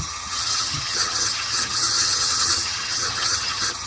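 Small handheld rotary tool running steadily, its bit drilling into a seashell held under water, giving an even hiss over a low motor hum. The water keeps down the shell dust and makes the drill bit last longer.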